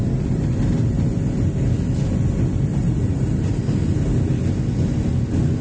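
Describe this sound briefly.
Steady engine and airflow noise of a jet airliner heard from inside the passenger cabin during the climb after takeoff.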